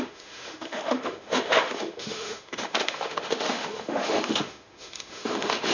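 Hands rummaging through a foam-packed box of 3D printer kit parts: irregular rustling and light clatter of plastic and metal pieces being handled and lifted out of the foam.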